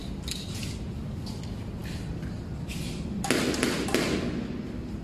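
Squash ball struck by a racket and bouncing off the concrete walls and floor: a run of light sharp taps, with a louder cluster of hits about three and a half seconds in.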